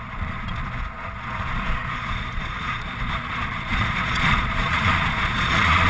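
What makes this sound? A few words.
wind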